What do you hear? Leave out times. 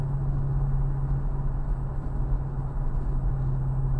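Ford Mustang cruising at steady speed, heard from inside the car.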